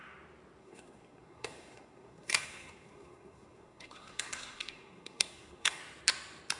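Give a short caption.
Thick white slime being pulled from a plastic tub and pressed by hand into a glass bowl of mixed slimes: irregular sticky clicks, squelches and small pops.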